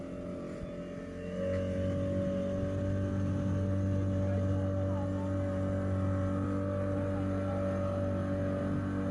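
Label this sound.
boat engine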